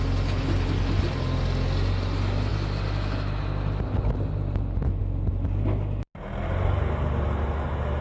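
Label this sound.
diesel engine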